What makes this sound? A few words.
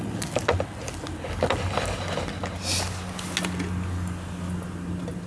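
water pouring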